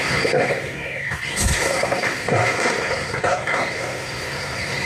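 APR portable jet cleaner (electric pressure washer) running on its high-pressure setting and spraying, a steady electric-motor whine. The whine sags around the middle and spins back up with a rising pitch a little under four seconds in.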